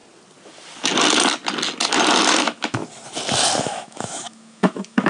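Die-cast toy engine and trucks rolling along plastic toy railway track, the wheels rattling in stretches, with a few sharp clicks about four and a half seconds in.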